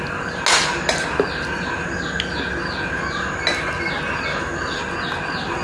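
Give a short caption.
Metal spoon clinking and scraping against ceramic dinner plates during a meal: a handful of sharp clinks.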